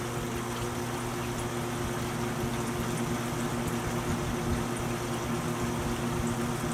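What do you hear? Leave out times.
K40 laser cutter's stock exhaust fan running steadily, with a constant motor hum and the rush of air through the duct and a vane anemometer. A few light clicks.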